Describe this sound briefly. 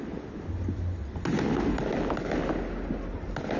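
Fireworks display.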